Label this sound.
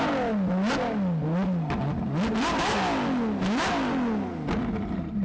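car engine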